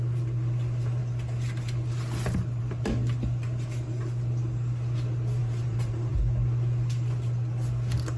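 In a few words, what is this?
plastic bag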